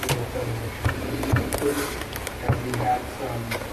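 Handling noise: about four light knocks and clicks as a handheld multimeter is moved about on a silicone work mat, over a faint low hum.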